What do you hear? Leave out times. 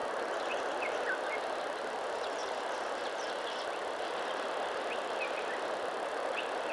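Outdoor bush ambience.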